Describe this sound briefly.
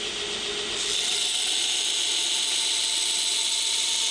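Belt grinder running with a forged damascus steel blade held against the belt, grinding off the forge scale: a steady motor hum under a loud high grinding hiss.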